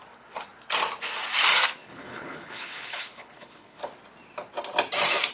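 Cordless power tool running in several short bursts, backing out the 13 mm bolts that hold a Jeep Wrangler JK's rock sliders to the body, with a few clicks of the tool on the bolts between runs.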